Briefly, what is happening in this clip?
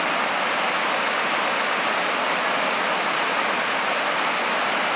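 Waterfall white water pouring over rock, a steady rushing hiss.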